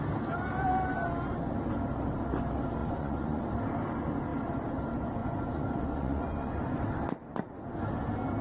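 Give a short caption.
People on a crowded dinghy shouting and screaming, with wavering, wailing voices over the steady rumble of boat engines and sea.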